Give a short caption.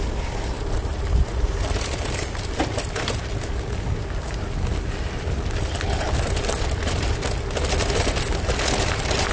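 Bicycle riding along a paved trail, heard from a bike-mounted camera: a steady low rumble of wind on the microphone and tyre noise, with scattered clicks and rattles from the bike.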